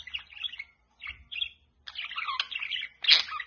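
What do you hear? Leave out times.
Budgerigars chattering.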